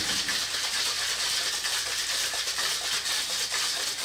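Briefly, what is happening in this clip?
Ice rattling hard inside a metal cocktail shaker, shaken vigorously and evenly. This is the ice shake of a reverse dry shake, chilling and diluting a whiskey sour with egg white.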